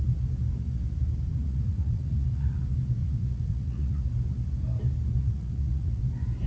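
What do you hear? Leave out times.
A steady low rumble, with a few faint small knocks now and then.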